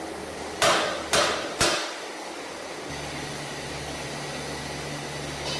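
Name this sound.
ladle on pot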